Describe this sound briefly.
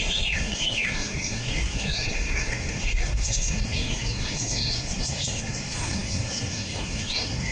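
Wild birds calling and singing: many short chirps, trills and quick whistled sweeps overlapping, over faint steady low outdoor background noise.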